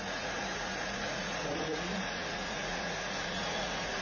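Air conditioner running during refrigerant charging: a steady hum and fan-like whoosh that holds even throughout.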